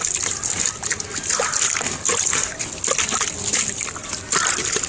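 Water flicked by hand from a bucket onto loose soil: a run of quick, irregular splatters.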